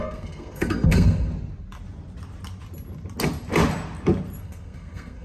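Apartment door handle and latch being worked as a wooden door is opened and pulled shut: a loud clunk about a second in, then three sharp latch clicks and knocks a little after three and a half seconds and just past four seconds.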